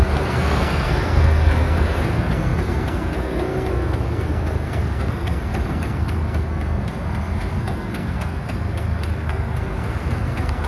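Old four-bladed Maspion F-160S stand fan running: a low motor hum and the rush of air from the blades, with a light regular ticking, which the owner ties to its oscillation no longer working.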